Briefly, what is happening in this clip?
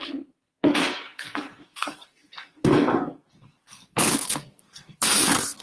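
Handling noise close to the microphone: a series of loud, irregular rustles and knocks.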